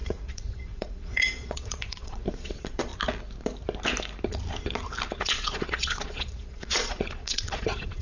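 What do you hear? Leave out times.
Close-miked mouth sounds of chewing bits of chocolate cupcake and licking fingers: a dense run of wet smacks and sharp clicks, with no let-up.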